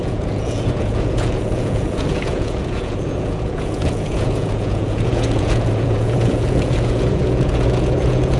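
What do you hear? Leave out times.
Four-wheel-drive truck's engine running at low trail speed on a rough dirt track, with tyre noise and scattered knocks and rattles as it goes over bumps.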